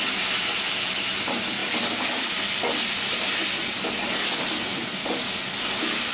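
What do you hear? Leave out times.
Pumpkin pieces sizzling in hot oil and spice paste in a metal karahi, a steady frying hiss.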